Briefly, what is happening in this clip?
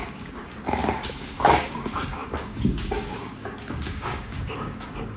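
A shepherd-type dog and a yellow Labrador play-fighting: irregular short growls and grumbles with scuffling and clicks of paws on the hard floor.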